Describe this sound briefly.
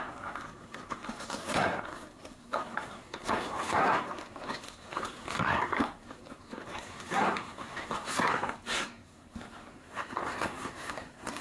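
A dog rummaging in a cardboard yogurt-carton tray for dry food pieces: irregular crinkling, scraping and knocks of cardboard as the tray is nosed, torn and tipped.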